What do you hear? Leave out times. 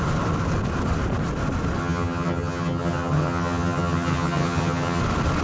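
Steady rush of wind and road noise through the open window of a moving car, buffeting the microphone, with no breaks or sudden sounds.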